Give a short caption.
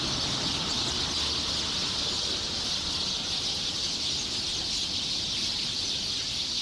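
A large flock of small birds chirping all at once in a dense, unbroken chorus as they settle to roost in the evening.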